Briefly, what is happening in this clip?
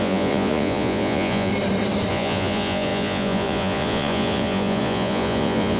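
A train rolling past close by: the cars make a loud, steady rumble on the rails, with a faint high squeal from the wheels.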